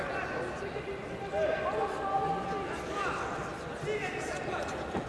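Several people's voices talking and calling out at once, overlapping, with no clear words.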